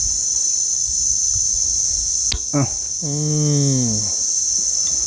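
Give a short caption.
Steady high-pitched drone of insects in the surrounding forest.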